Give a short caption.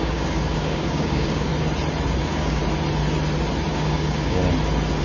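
A steady low mechanical hum and rumble.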